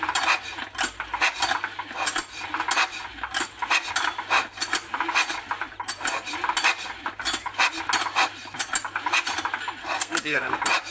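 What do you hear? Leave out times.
Small single-cylinder diesel engine of a cultivator being turned over with its injector out of the cylinder head, to test the injection pump.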